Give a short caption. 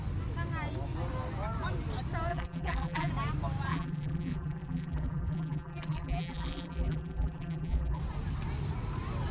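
Busy street ambience: scattered chatter of people close by over a steady low traffic rumble.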